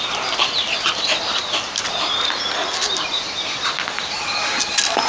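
Small garden birds chirping in the background, with a few sharp clicks about three and a half and four and a half seconds in.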